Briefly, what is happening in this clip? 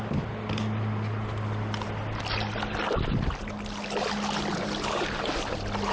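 Kayak moving on the water with a steady low hum.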